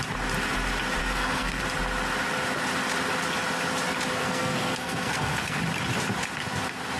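Diesel engine of a tracked forestry forwarder running steadily, with a deep rumble in the first couple of seconds and sharp cracks and snaps of wood a little past the middle.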